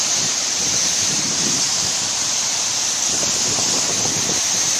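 Wind blowing across the microphone: a steady rushing noise with uneven low buffeting gusts.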